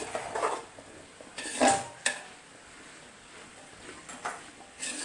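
A spoon scraping and clinking against the side of an aluminium pot while diced potatoes in spice powder are stirred. The strokes are irregular, the loudest a little under two seconds in, with a few more near the end.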